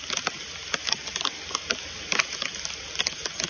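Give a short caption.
Rain pattering steadily, with many sharp drops throughout.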